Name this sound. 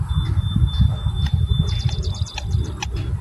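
bird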